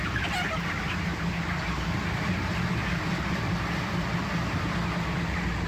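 A large flock of 28-day-old broiler chickens calling, with a few short high calls in the first second, over a loud, steady low rumble from the shed's ventilation fans.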